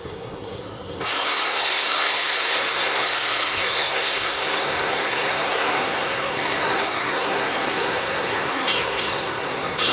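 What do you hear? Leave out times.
Oxy-acetylene cutting torch being lit and adjusted: a few sharp pops as it lights, a softer hiss from the yellow acetylene flame.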